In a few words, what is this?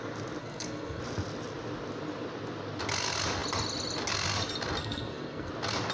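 door lock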